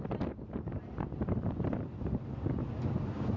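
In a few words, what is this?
boat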